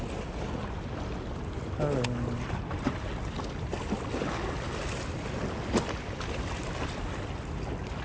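Steady wind buffeting the microphone by open water, with a brief voice sound about one and a half seconds in and a single sharp click about five and a half seconds in.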